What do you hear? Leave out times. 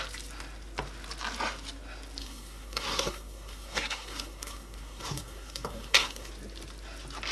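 Bare hands rubbing grated garlic and marinade into raw chicken wings.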